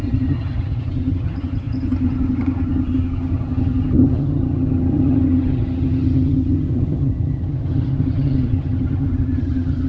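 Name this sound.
vehicle engine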